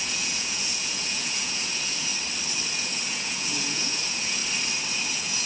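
Electric angle grinder cutting into a concrete road surface with a steady high-pitched whine, grinding a slot for a vehicle loop detector wire.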